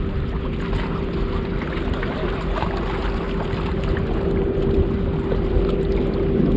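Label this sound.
boat engine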